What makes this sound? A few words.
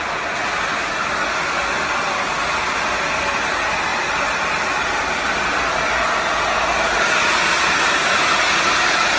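hair dryer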